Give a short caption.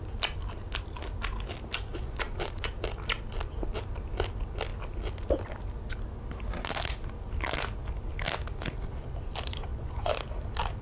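Close-up eating sounds: roasted pork being bitten and chewed, a steady run of sharp crunches.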